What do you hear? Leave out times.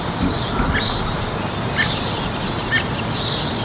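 American robin nestlings begging.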